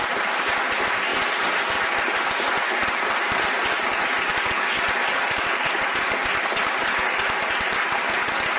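Audience applauding, a dense mass of hand claps that stays loud and steady.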